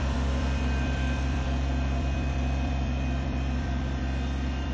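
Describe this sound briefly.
Kubota compact tractor's diesel engine running steadily at work.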